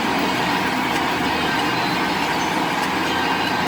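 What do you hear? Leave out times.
Metal shaping machine running, its cutting tool working the tooth gaps of a large steel gear.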